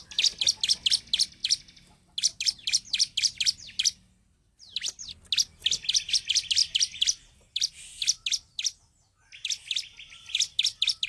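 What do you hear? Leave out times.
Bar-winged prinia (ciblek) singing.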